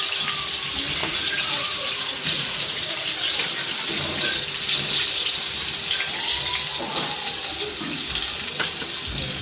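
Chicken pieces deep-frying in hot oil: a steady sizzling hiss of the bubbling oil.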